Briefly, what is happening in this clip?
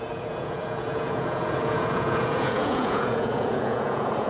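A motor vehicle approaching and passing close by.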